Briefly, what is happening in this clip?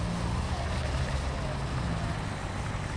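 Steady low rumble of downtown street traffic as an RTD light-rail train approaches at low speed.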